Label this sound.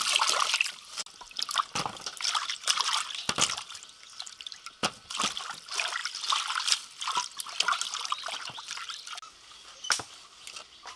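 water splashing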